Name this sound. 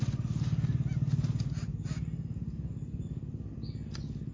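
engine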